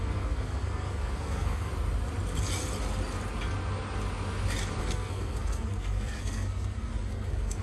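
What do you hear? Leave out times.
Heavy diesel earthmoving machinery running steadily under load.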